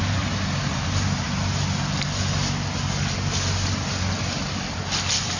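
A motor running steadily with a low hum, with a few faint rustles or ticks on top.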